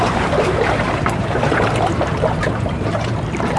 Villefranche-sur-Mer, France - Villefranche sea sounds 2
Sounds of the sea from the rock jetty. Here the mics were on the rocks, so the sound from above and below are almost equal in volume and harder to tell where one ends and another begins.
(zoom H4n internal mics)